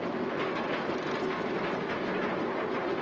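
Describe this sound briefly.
B&M wing coaster train moving along its track, a steady mechanical rattle made of many fast clicks heard from the front row.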